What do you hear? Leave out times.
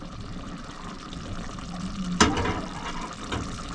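Kitchen handling sounds: eggs cracked into a small aluminium bowl and beaten with a metal spoon.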